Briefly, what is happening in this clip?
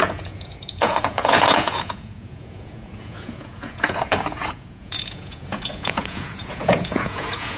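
Intermittent metallic clinks and knocks of steel bolts and a Fluidampr crankshaft damper being handled and fitted onto the engine's crank hub.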